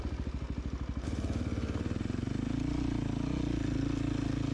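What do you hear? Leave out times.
Enduro dirt bike engine running and revving up and down, heard from on the bike as it is ridden over a trail.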